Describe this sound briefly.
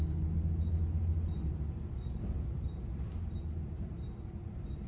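Volvo B9TL double-decker bus heard from the upper deck while driving: the straight-six diesel drones, with a steady whine from the drivetrain.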